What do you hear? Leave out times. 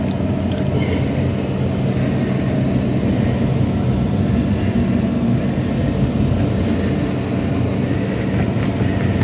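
A steady mechanical hum with several fixed pitches runs throughout, like an engine or motor running.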